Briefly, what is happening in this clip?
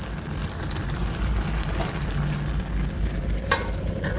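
Chicken and ash gourd curry bubbling in a metal kadai, over a steady low rumble, with a few sharp clicks.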